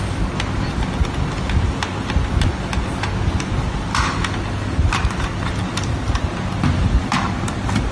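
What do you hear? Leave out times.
Irregular small clicks, taps and scrapes of a screwdriver working the screws of a plastic RC transmitter, with the controller knocking and shifting on a wooden table as it is handled.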